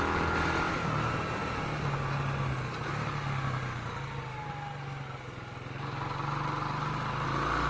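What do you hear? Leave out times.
Yamaha YB125SP's single-cylinder four-stroke engine running at low road speed, heard from the rider's seat with road and wind noise.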